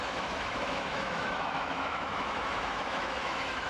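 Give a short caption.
A long container freight train passing at speed.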